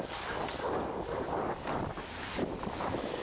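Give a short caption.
Ice hockey skate blades carving and scraping across the rink, with wind rushing over a helmet-mounted camera's microphone as the player skates, and scattered sharp clacks of sticks and puck on the ice.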